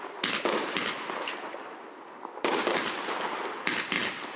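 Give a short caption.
Super Power 8609 multi-shot fireworks cake firing a continuous barrage.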